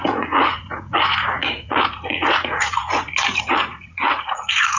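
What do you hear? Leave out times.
A person chewing and crunching foam ice coated in matcha powder.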